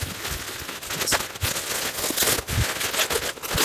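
Bubble wrap crinkling and crackling irregularly as it is folded and pressed around a glass lamp globe, with a few louder, sharper rasps near the end.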